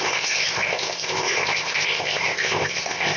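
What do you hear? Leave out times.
Water running and splashing steadily into a goldfish tank, over a faint steady low hum.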